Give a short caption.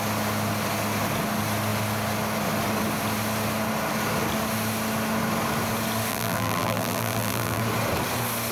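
Motorboat engine running steadily under way, over a loud, even rush of wind and water.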